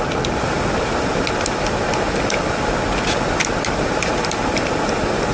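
Small, irregular metallic clicks of a lock pick and tension wrench working the spool pins of a six-pin Union oval cylinder during single-pin picking, over a steady faint hiss.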